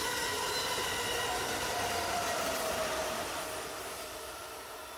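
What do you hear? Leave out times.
Amtrak Acela Express high-speed electric trainset passing close by at speed: a loud, steady rush of wheels on rail and air.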